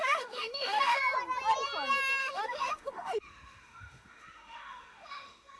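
A group of children's voices, loud and close, calling out and talking over one another. About three and a half seconds in it cuts off abruptly to fainter children's voices further away.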